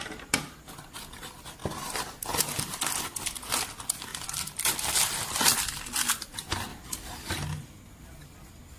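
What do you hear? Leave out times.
Cardboard toy box and plastic packaging handled and opened.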